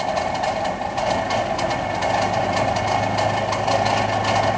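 Bus oil-cooler fan running loudly, a steady whir with a rapid irregular ticking. The fan wobbles and strikes a part beside it, and its motor bearing is close to worn out.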